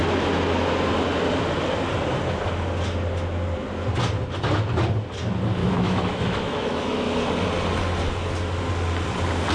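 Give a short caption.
Skid steer engine running steadily under load while a pen is cleaned out.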